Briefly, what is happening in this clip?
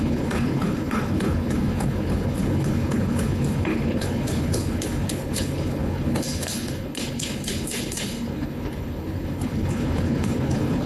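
Blacksmith's hand hammer striking a small piece of hot iron held in tongs on an anvil, forging it in runs of quick blows separated by short pauses.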